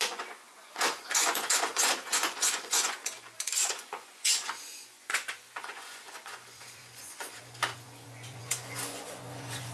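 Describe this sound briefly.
Hands handling a plastic overfender and its tape: a busy run of clicks, knocks and rustling.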